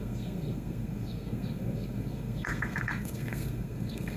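Metal masher and spoon working milk into mashed ripe plantains in a plastic bowl, mostly faint, with a quick run of about four clicks some two and a half seconds in.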